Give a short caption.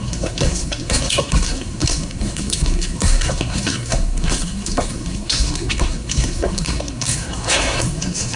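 Close-miked, wet, squishy clicking of fingers mixing rice with rajma curry on a plate, with chewing and mouth sounds, over a steady low hum.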